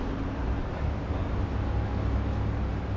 although the site was active the area was rather quiet. not too much noise at all. it's an area with many small restaurants, people come here after work to relax in bars. seems nobody is bothered by the working machines.
泉北郡 (Senboku District), 近畿 (Kinki Region), 日本 (Japan), 30 March, ~16:00